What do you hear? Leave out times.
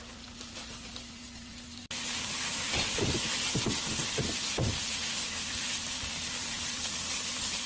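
A kitchen knife cutting luncheon meat on a wooden cutting board: scattered taps and knocks of the blade against the board over a steady low hum.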